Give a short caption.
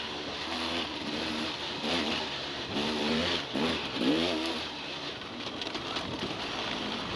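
Dirt bike engine revving up and down over and over as the rider works the throttle along a trail, heard close from the bike, with a steady rush of wind and road noise.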